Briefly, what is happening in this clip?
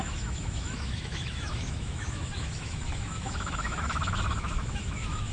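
Outdoor rural ambience.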